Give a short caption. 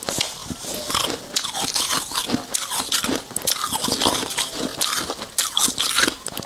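Close-miked chewing of a mouthful of freezer frost: a dense, irregular run of crisp crunches and crackles as the powdery ice is bitten and ground between the teeth.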